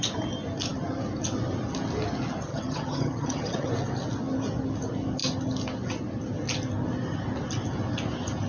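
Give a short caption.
Close-up eating sounds of boiled corn on the cob: irregular sharp crunches and clicks as kernels are bitten and pulled off, with wet chewing, over a steady low background hum.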